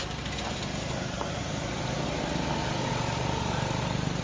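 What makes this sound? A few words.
engine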